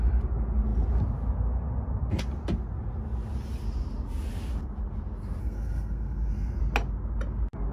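Wind buffeting the microphone as a steady low rumble, with a few light clicks: two about 2.5 s in and two more near the end.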